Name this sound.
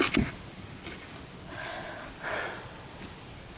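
clatter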